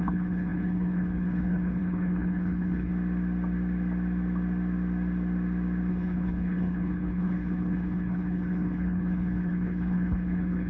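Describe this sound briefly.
Aquarium pump motor humming steadily with an electric drone.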